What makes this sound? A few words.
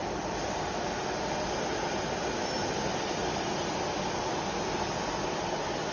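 paper cup machine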